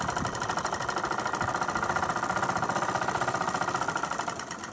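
Sewing machine running a test seam with a fast, even clatter of stitches. It picks up speed about a second in, then slows and stops near the end. The machine has just had the loose tension screw on its bobbin case tightened, and it now sews proper stitches.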